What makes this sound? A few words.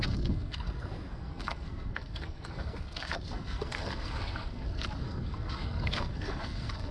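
wind and waves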